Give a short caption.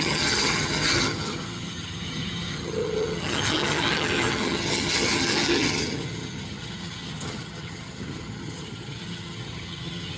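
Engines of a rice combine harvester and a small tracked carrier running steadily, with a regular low pulsing.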